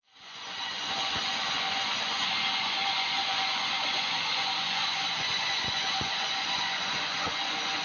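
Sawmill band saw running and cutting through red meranti wood, a steady machine noise that begins after a brief gap. A few light knocks sound in the second half.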